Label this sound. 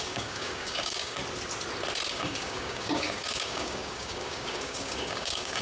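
ratchet wrench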